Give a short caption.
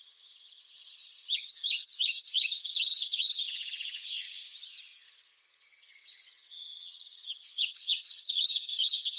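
Rainforest birds calling.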